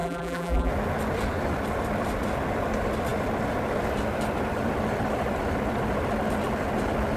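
A steady low rumble and hum of background noise with no speech, unchanging throughout.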